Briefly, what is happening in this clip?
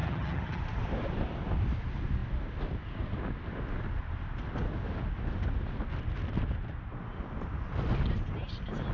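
Steady rush of wind buffeting a bicycle-mounted action camera's microphone while riding along a city street, mixed with road traffic.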